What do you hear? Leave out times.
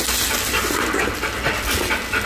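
Bubble wrap around a cardboard box crinkling and rustling as it is handled and cut with scissors.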